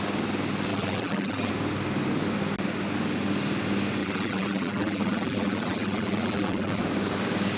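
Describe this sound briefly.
Bell AH-1Z Viper and UH-1Y Venom helicopters running on deck with rotors turning. Their turbine engines whine and the rotors sound over them, steady and unchanging throughout.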